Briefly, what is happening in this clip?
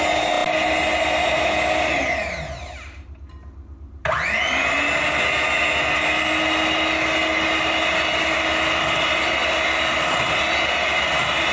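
Electric hand mixer beating whipping cream in a glass bowl to whip it until fluffy.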